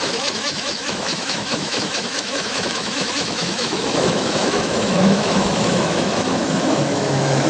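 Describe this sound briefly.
Hand-held immersion blender running in a stainless steel pot, puréeing blackcurrants with sugar.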